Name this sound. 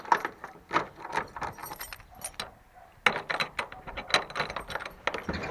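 keys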